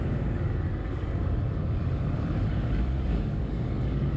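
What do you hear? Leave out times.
Riding a motorcycle in city traffic: a steady, loud, low rumble of engine and road noise.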